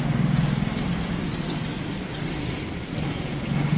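Potato chips frying in a deep fryer of hot oil: a steady sizzling hiss, with a low hum underneath.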